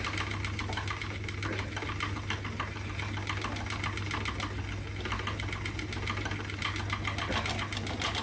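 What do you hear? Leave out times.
Spinning wheel running while silk and merino are plied together: a steady, fast clicking rattle over a low hum.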